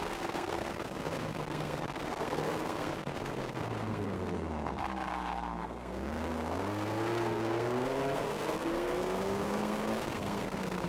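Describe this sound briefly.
Ariel Nomad's engine under hard driving, over heavy wind and road noise.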